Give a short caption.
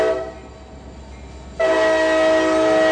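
CSX freight diesel locomotive's multi-chime air horn sounding repeated blasts, ending in the long-long-short-long grade-crossing signal, over the steady low rumble of the diesel engine and passing train.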